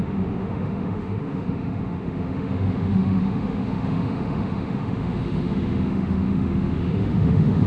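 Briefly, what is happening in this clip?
MAN Lion's Classic CNG city bus heard from inside the passenger cabin: its MAN E2876 gas engine and ZF Ecomat six-speed automatic gearbox running.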